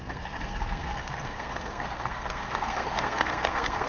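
Scattered applause from a small outdoor crowd, sparse at first and thickening in the second half.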